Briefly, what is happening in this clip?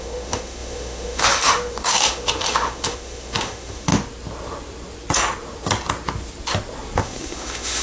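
Plastic Lego bricks clicking and clattering as they are handled and pressed together.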